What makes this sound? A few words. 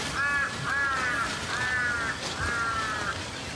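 bird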